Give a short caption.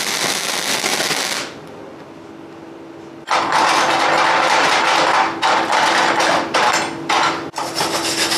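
Gasless flux-core wire welding on steel angle iron with a modified Harbor Freight 90-amp flux-core welder.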